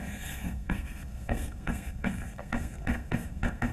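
Chalk writing on a blackboard: a series of about ten sharp, irregular taps and short strokes of the chalk against the board.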